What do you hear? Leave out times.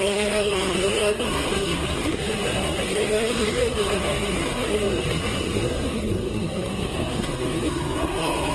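KZ2 shifter kart's 125 cc two-stroke engine heard from on board at racing speed. Its pitch rises and drops again and again as the kart accelerates and slows through the corners.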